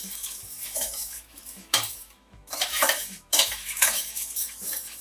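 Steel ladle scraping around a stainless-steel kadai, stirring dry-roasting lentils and dried red chillies, in repeated strokes about a second apart.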